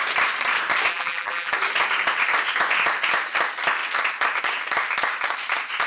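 Small audience applauding, a room full of hands clapping.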